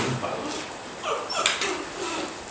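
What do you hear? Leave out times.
Small dog whining and whimpering, in a couple of bouts, with low voices alongside.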